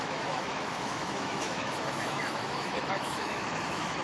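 Steady city street traffic noise, with indistinct voices in the background.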